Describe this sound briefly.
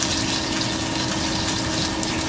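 CNC vertical turning lathe cutting a large metal ring under flood coolant: a steady machine hum with the hiss and splash of coolant and flying chips.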